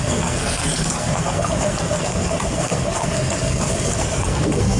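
Hooves of a pair of carriage horses clip-clopping on an asphalt road as they pull a calèche, a run of sharp, uneven clicks.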